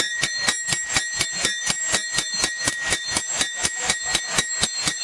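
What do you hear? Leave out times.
Hand hammer forging a steel blade held in tongs on an anvil.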